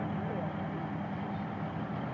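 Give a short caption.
Heavy machinery running steadily, a continuous engine drone at an even level, with indistinct voices under it.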